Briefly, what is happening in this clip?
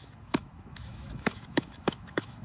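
Shoes stomping and jumping on clear lake ice: about nine sharp knocks at uneven intervals. The ice holds without cracking.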